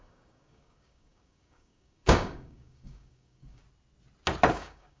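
A microwave door shutting with a loud slam about two seconds in, then two knocks close together near the end.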